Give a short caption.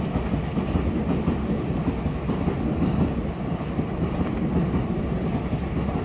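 JR East E235 series 1000 electric train pulling into a station platform.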